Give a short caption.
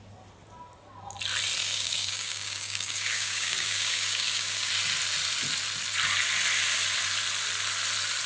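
Hot tempering oil with mustard seeds, curry leaves and dried red chillies poured onto sambar, sizzling loudly as it hits the liquid.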